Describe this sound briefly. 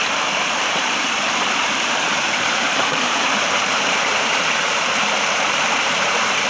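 Creek water rushing steadily over rocks, growing gradually louder.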